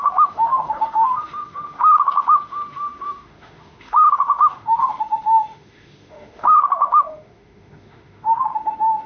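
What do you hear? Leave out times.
Zebra dove (perkutut) cooing.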